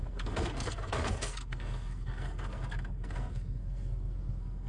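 Knocks and clatter as a flat-screen TV is set down and shifted in an SUV's cargo area. Two sharp knocks come about half a second in, half a second apart, with a lighter knock near the end. Under it all runs the steady low hum of the vehicle's idling engine.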